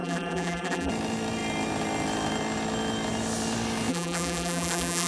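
Radio-controlled model aircraft engine running steadily in flight, a constant drone that holds its pitch.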